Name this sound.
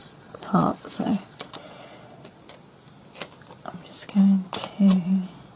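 human voice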